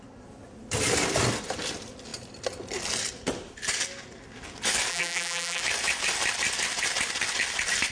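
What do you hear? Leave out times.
Cocktail being made in a Boston shaker (metal tin and mixing glass).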